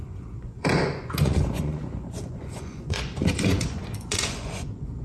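Handling noise from a canvas tool bag and small screw hardware on a wooden workbench: one sharp knock about half a second in, then several lighter taps and scuffs.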